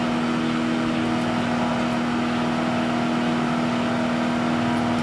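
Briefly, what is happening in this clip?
Microwave oven running: a steady electrical hum with a strong low tone and its overtones, unchanging throughout.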